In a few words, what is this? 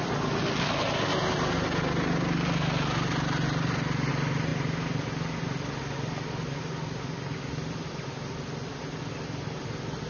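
vehicle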